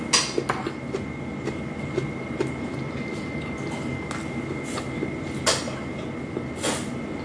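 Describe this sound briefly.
Hand-eating sounds: chewing and scattered light clicks of fingers and food against a plate.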